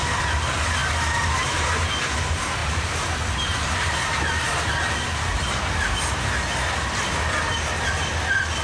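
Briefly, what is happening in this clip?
Loaded coal gondolas and hoppers of a freight train rolling past, a steady loud rumble and rattle of steel wheels on rail, with faint high-pitched wheel squeals now and then.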